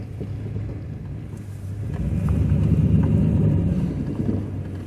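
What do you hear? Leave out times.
Chevrolet Silverado pickup driving on a gravel road, its engine and tyres heard from inside the cab as a steady low hum.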